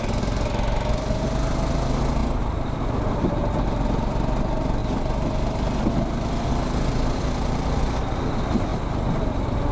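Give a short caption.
A 9 hp kart engine running continuously under way, heard from on board, its pitch rising and easing slightly as the kart drives the track.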